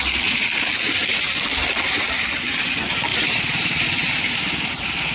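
Steady rush of river water pouring through a barrage, a constant hiss with an irregular low rumble underneath.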